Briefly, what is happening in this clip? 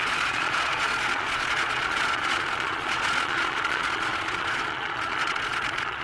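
Cessna 206 Stationair's six-cylinder piston engine and propeller running steadily at low power as the plane rolls out and taxis on a dirt airstrip, heard from a microphone outside the airframe.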